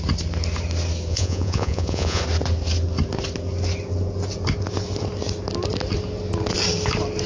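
Scattered light knocks and clicks over a faint steady hum that fades about halfway through.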